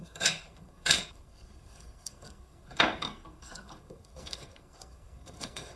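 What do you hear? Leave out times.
Hand blade shaving along a thin strip of wood: short scraping strokes at uneven intervals, about nine in all.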